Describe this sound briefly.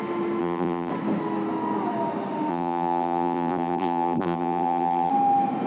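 Running sound inside a Fukuoka City Subway 2000-series car with Hitachi GTO-VVVF inverter traction, heard under way. Several motor and inverter tones fall slowly in pitch over the steady rumble of wheels on rail.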